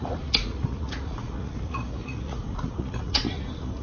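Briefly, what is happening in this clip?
A metal fork clicking faintly against a glass salad bowl and plate.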